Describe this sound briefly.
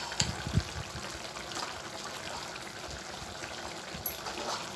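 Watery ridge gourd curry in a steel pot being stirred with a wooden spatula: liquid sloshing, with a few light knocks of the spatula against the pot.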